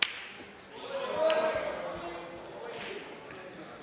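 Snooker balls clacking: two sharp clicks in quick succession, cue tip on cue ball and then cue ball on object ball. About a second later a swell of crowd voices rises and fades over two seconds.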